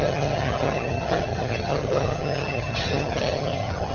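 Busy market ambience: vendors and shoppers talking in the background over a steady low rumble, with a few brief knocks and clatters.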